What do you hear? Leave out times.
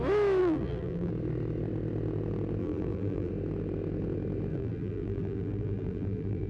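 Yamaha Vixion R's single-cylinder engine running as the motorcycle rides along at a moderate pace, its pitch rising and falling gently with the throttle.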